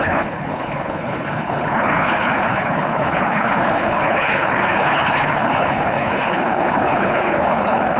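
Boeing 737 jet engines running at low thrust as the airliner taxis along the runway, a steady rushing noise that swells and eases slightly.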